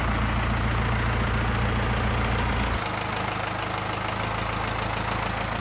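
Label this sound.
tractor engine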